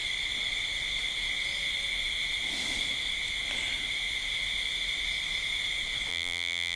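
A faint, steady, high-pitched background drone in two even tones, continuing unchanged through a pause in the talk.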